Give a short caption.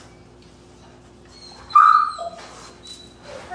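Puppy whining in short, gliding whimpers.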